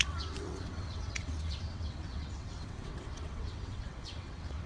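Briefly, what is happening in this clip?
Outdoor garden ambience: birds calling and chirping over a steady low rumble, with a few sharp clicks.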